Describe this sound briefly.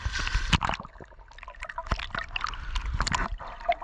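Shallow surf water sloshing and gurgling against a camera dipped in and out of the water, muffled while it is under.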